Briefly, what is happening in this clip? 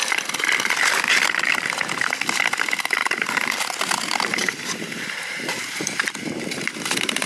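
Long-distance (Nordic) skate blades gliding and scraping over frost-covered natural lake ice: a continuous hissing scrape with scattered crackles, growing and fading as the skaters stroke along.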